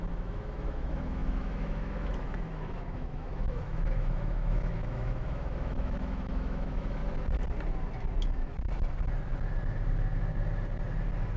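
School bus diesel engine pulling under load inside the cab as the bus accelerates through the gears of its six-speed Spicer manual transmission. The engine note drops out briefly a couple of times at the gear changes.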